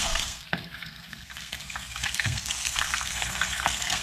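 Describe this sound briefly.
Small whole bullhead catfish frying in hot oil in a pan.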